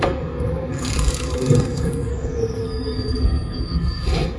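Motorcycle being shaken by hand to check its rear suspension for play: a few soft knocks and a scrape over a low rumble.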